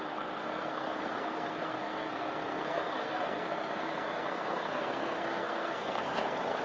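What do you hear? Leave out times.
Volvo articulated lorry's diesel engine running as the truck pulls out and drives past, growing steadily louder as it nears.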